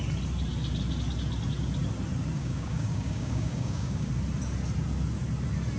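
Steady low rumble of nearby road traffic, with a faint brief high chirp right at the start.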